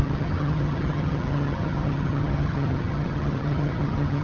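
Inside the cabin of a 1988 Mercedes 260E W124 running flat out at about 206 km/h: a steady roar of wind and road noise over the constant hum of its 2.6-litre straight-six near the top of its speed range.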